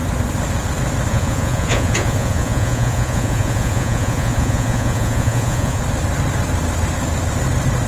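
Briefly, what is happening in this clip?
Boom truck's engine running steadily to power the crane as it hoists the steel pipe sections.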